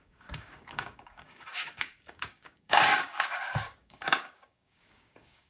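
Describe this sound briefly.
Hands handling a pair of DDR4 RAM modules in a clear plastic clamshell tray.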